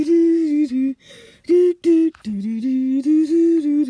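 A person humming a tune unaccompanied: a run of held notes stepping up and down, with short breaks between phrases.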